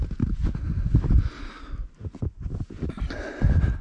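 Footsteps in fresh snow: a string of irregular soft thuds as someone walks along a snowed-in truck.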